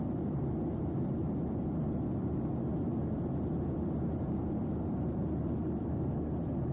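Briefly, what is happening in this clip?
Steady cabin noise of a Boeing 737 jet airliner in cruise flight: a low, even rush of engine and airflow noise that does not change.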